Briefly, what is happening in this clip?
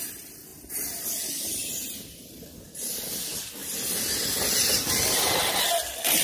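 Arrma Talion brushless RC car driving on loose ground.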